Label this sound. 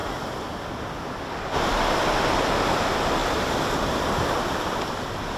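rushing water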